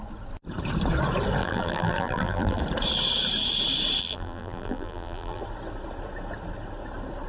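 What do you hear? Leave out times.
Scuba diver breathing through a regulator underwater.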